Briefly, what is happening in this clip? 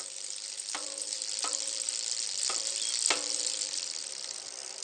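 Traffic on a rain-soaked city street: a steady hiss of tyres on the wet road.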